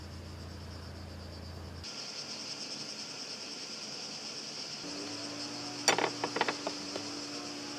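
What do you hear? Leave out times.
Cicadas buzzing steadily on a high pitch.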